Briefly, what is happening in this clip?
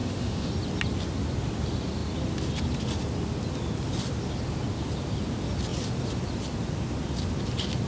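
Outdoor ambience.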